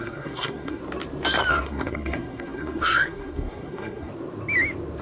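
Young kitten mewing: three short, high-pitched mews about a second and a half apart.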